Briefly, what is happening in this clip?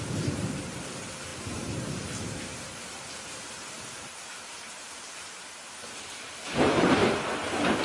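Steady rain with thunder.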